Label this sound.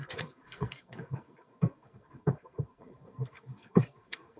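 clicks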